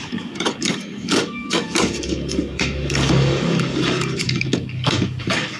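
Irregular clicks and taps of plastic parts as fingers handle the ink supply tubes and printhead carriage inside a Brother MFC-J3530DW inkjet printer.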